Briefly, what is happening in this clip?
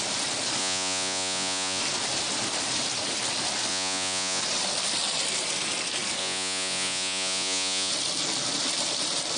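Heavy rain with a thick stream of runoff gushing off a roof edge, more water than the gutter can carry.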